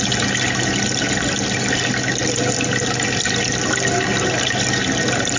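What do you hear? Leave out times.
Aquarium water bubbling steadily as a stream of air bubbles rises from the tank's pump, with many tiny pops over a faint low steady hum.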